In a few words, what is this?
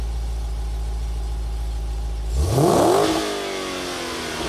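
car engine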